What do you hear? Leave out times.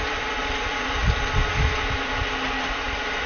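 Twin-fan aquarium cooling unit running on a goldfish tank: a steady mechanical hum, described as very loud, mixed with water sound from the tank's filter.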